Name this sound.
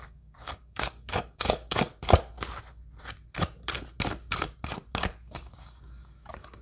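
playing cards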